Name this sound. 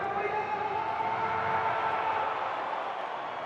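basketball game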